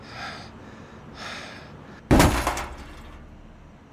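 A heavy body blow against a steel door in a corrugated-metal wall, one loud booming impact about two and a half seconds in that rings on for about a second, after two short, soft breathy sounds.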